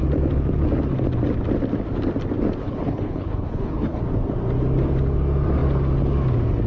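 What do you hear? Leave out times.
Yamaha Fascino scooter's single-cylinder engine running steadily on the move, over a continuous rush of wind and road noise.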